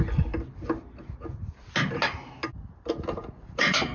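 Metal hydraulic hose fittings on a wheel-line drive being unscrewed and handled by gloved hands. Scattered sharp metallic clicks and scrapes come sharpest about two seconds in and again in a quick cluster near the end.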